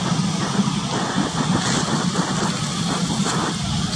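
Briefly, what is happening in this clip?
A fishing boat's engine running with a steady low drone, under a fluctuating rushing noise of wind and choppy sea.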